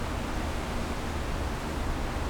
Soundscapes > Urban
AMBPark In the rhododendron bush, distant grass cutting at Brunnsparken, Ronneby, Sweden
Recorded 14:46 09/06/25 Inside a large rhododendron bush. A very windy day in the park, but a hill blocks out most of the wind here. There's leaves rustling, somewhat because of blackbirds rummaging by the ground. Some bird sounds from seagulls too. In the distance there's a park maintinence vehicle used for cutting grass, as well as some traffic. Zoom H5 recorder, track length cut otherwise unedited.
Ronneby, Blackbirds, Bush, Leaves, Sweden, Windy, People, Field-Recording, Traffic, Trees, Park, Distant, Brunnsparken, Rummaging, Maintenance, Inside